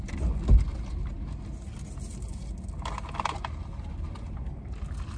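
Plastic drink cups and drink pouches being handled, with a dull thump about half a second in and a short plastic rustle about two and a half seconds in, over a steady low rumble of a car cabin.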